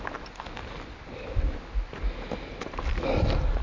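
Footsteps on a rocky dirt hiking trail: scattered crunches and knocks, with a couple of firmer steps about one and a half seconds in, getting busier near the end.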